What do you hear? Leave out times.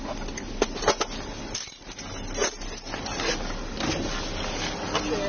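Body-worn camera rubbing and knocking against a deputy's uniform and gear as he walks to a patrol SUV and climbs into the driver's seat, with keys jangling.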